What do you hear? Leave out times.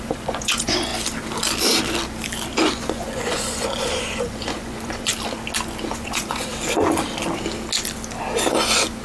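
Close-miked chewing with frequent sharp crunches: a person biting into and chewing crispy battered fried pork (tangsuyuk), over a faint steady hum.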